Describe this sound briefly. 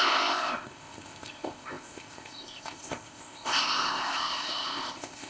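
Zwartbles lambs bleating.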